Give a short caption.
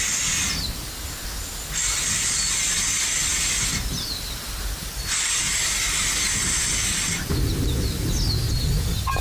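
Outdoor ambience with a steady low rumble and faint bird chirps scattered throughout.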